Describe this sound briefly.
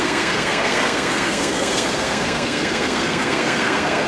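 Freight train cars rolling past at close range: a steady rumble and clatter of steel wheels on the rails, with faint high wheel squeal drifting in pitch.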